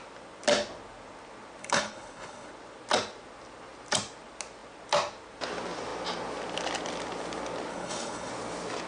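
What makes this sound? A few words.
slime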